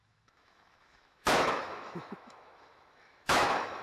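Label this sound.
gunshot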